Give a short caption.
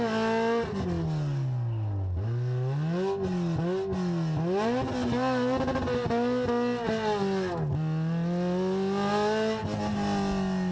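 Toyota AE86 Trueno's engine heard from inside the cabin, revving up and down repeatedly under hard track driving.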